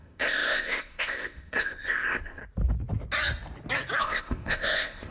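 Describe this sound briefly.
Small long-haired terrier barking excitedly, a long run of about a dozen sharp, high-pitched barks in quick succession with short gaps between them.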